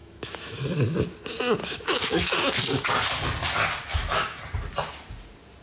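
French bulldog vocalizing. A run of wavering, pitched sounds begins about half a second in, and a louder, breathier, noisier stretch follows around two to three seconds. Smaller sounds trail off near the end.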